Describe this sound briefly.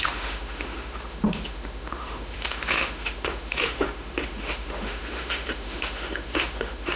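A person chewing a mouthful of burger in a seeded bun.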